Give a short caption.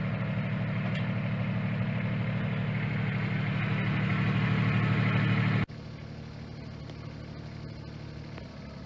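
Mahindra 4WD compact tractor's diesel engine idling.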